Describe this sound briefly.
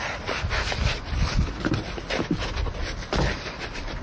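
Naan flatbreads being handled and moved from a plastic tray onto a bamboo cutting board: soft rustling of the bread with a few sharp knocks and taps.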